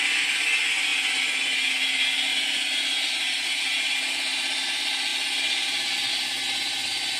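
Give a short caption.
Thin stone veneer saw running, its large blade spinning and cutting granite blocks fed past it on the conveyor belt: a loud steady grinding whine.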